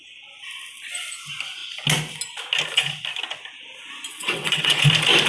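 Fabric handled with a sharp click about two seconds in, then a Gulzar sewing machine starts sewing about four and a half seconds in, with a fast, steady mechanical clatter.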